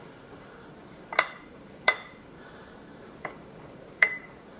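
Metal spoon clinking against a ceramic ramekin four times, each clink ringing briefly, while sugar is spread over a crème brûlée.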